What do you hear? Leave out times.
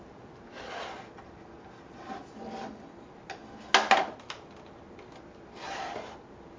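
Walnut tray pieces being handled on a wooden workbench: a few short scraping rubs of wood on wood.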